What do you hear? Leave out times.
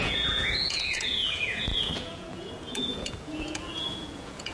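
Flywheel bolts being fitted and turned by hand on an engine flywheel: a few sharp metal clicks and clinks.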